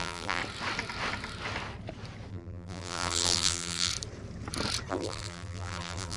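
Wind buffeting the microphone over choppy lake water, with bursts of rustling and a few sharp clicks from handling the fly rod and line while a hooked fish is being played.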